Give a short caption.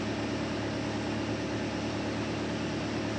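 Industrial drum wood chipper, driven by a 110 kW electric motor, running steadily with no wood being fed: a constant hum made of several steady tones over a hiss.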